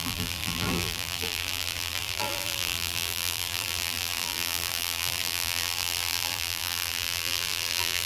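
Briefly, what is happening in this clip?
Vegetables (string beans, okra, eggplant and chilies) sizzling as they fry in an aluminium wok, stirred with a wooden spatula.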